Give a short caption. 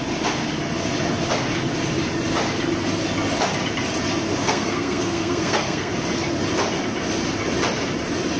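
Paper reel-to-sheet cutting machine running steadily.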